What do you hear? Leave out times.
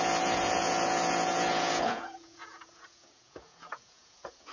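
Pressure washer blasting debris off a bus roof: a steady motor hum under the hiss of the high-pressure spray.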